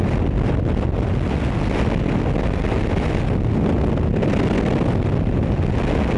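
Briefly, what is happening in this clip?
Steady, loud rush of freefall wind buffeting a body-mounted camera's microphone, from falling through the air at high speed.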